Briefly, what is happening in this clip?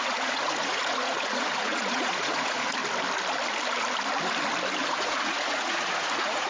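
Shallow spring-fed brook running over stones: a steady babbling, trickling flow of water.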